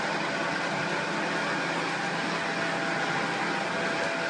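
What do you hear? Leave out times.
Plastic recycling machinery running steadily: electric motors and a plastic extruder give a continuous drone with a couple of steady whining tones.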